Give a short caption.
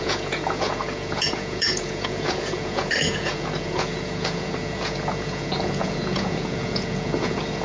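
Cutlery clinking and scraping on plates during a meal.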